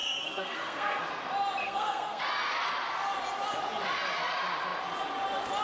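A short, high referee's whistle blast at the very start, then many children's voices shouting and cheering in a gymnasium, with a ball bouncing on the hardwood court. The voices swell louder a little past the middle.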